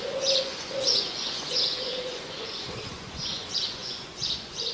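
Outdoor birdsong: a string of short high chirps, roughly one or two a second with a pause of a second or so midway. Under it, a fainter, lower wavering call comes and goes in the first two seconds.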